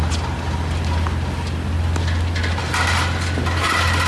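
Tennis ball struck by rackets and bouncing on a hard court during a rally: several short, sharp pops spaced irregularly, a second or less apart, over a steady low background hum.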